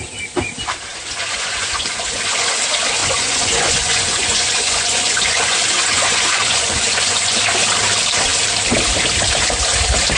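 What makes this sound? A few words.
water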